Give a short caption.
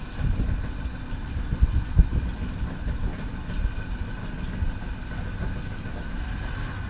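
Glass-bottom boat's engine running steadily as a low rumble with a faint steady whine, heard from inside the hull.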